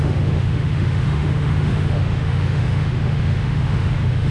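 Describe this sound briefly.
Motorboat engine running at a steady speed with a constant hum, over rushing water and wind buffeting the microphone.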